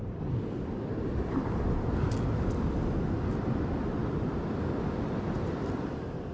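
Wind noise on the microphone over surf washing up the beach; the sound swells about one and a half seconds in and eases off near the end.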